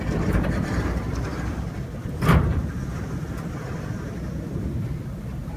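Tall wooden wall panels sliding open on their track with a low rolling rumble, then a sharp knock about two seconds in as a panel meets its stop.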